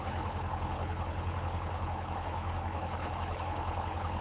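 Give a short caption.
Robin HR200 light aircraft's piston engine and propeller idling steadily, heard from inside the cockpit.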